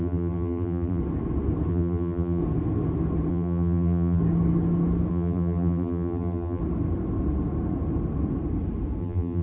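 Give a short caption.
Cabin noise of a Boeing 737-900ER taxiing, its CFM56-7B engines running with a steady whine over a low rumble.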